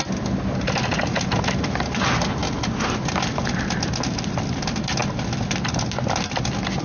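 Barbecue charcoal burning fiercely and sparking, crackling with many quick, irregular snaps and pops over a low, steady rush.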